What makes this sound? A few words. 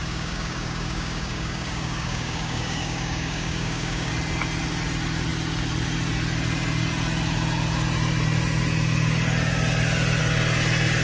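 car engine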